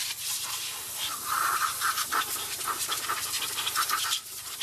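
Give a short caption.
Compressed-air blow gun hissing loudly as it blasts old brake dust off a car's front brake caliper and disc. It starts abruptly, and the rough hiss swells and dips unevenly as the nozzle is moved around.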